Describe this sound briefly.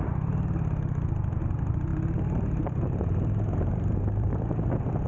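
Motorcycle engine running, its note rising and falling several times, with road traffic passing.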